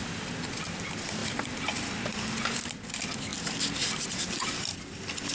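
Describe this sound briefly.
Rustling and handling noise with many small clicks: a cloth rag wiping the removed aluminium oil filter housing.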